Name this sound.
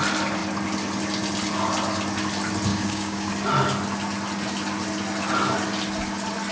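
water tap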